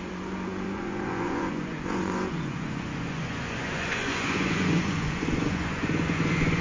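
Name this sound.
motorcycle engine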